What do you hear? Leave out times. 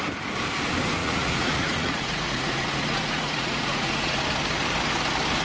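Diesel engines of fire service trucks running.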